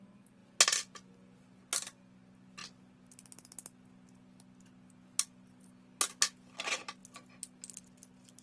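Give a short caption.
Metal parts of a disassembled impact driver's hammer mechanism clinking and knocking against each other and the work surface as they are handled, in scattered sharp clicks with a few louder clanks. A steady low hum runs underneath.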